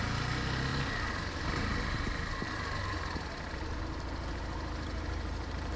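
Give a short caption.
Motorcycle engine running as the bike is ridden along wet streets, its note rising and falling with throttle and gear changes, under steady wind rush on the camera mic and tyre hiss on the wet road.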